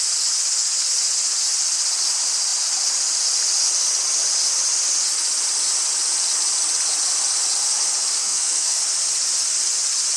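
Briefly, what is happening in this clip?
A dense, steady chorus of cicadas buzzing, with light rain falling on the water under it.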